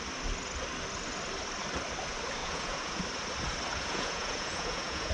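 Steady outdoor garden ambience: an even hiss with a thin, steady high tone running through it.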